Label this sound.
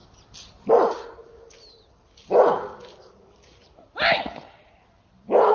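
dog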